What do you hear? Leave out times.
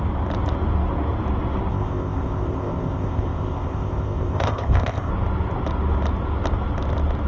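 Steady car road noise heard from inside the cabin at highway speed: a continuous low rumble from the moving car.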